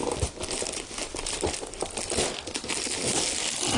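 Clear plastic shrink-wrap being peeled and pulled off a cardboard box, crinkling and tearing in an irregular run of crackles with a few sharper snaps.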